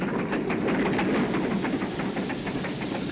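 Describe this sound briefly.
Steam train passing on the railway.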